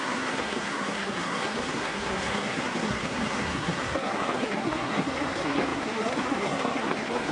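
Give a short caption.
Stream rushing over rocks: a steady, even rush of flowing water.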